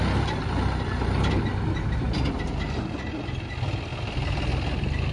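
John Deere 5105 tractor's three-cylinder diesel engine running as it tows an empty trailer over rutted dirt, with a few short knocks and a louder clatter near the end.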